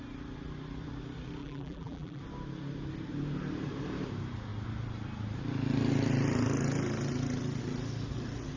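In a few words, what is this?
motor vehicle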